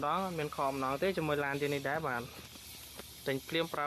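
Speech only: a person talking, with a pause of about a second in the second half.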